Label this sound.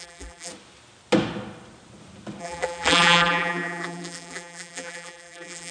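thunks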